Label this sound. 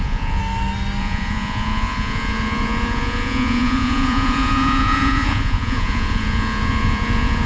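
race car engine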